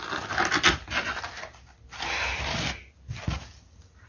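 Glossy packaging of a bundle of hair extensions rustling and scraping as the hair is pulled out of it. Several short rustles come first, then a longer scraping rasp about two seconds in.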